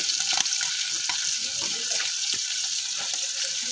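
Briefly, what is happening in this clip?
Prawns coated in salt and turmeric frying in hot oil in a kadai: a steady sizzle with scattered small crackles, and now and then a metal spatula scraping as they are turned.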